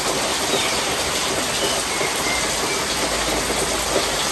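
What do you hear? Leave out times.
Steady monsoon rain falling on banana leaves and the ground around, an even wash of rain noise with scattered individual drop hits.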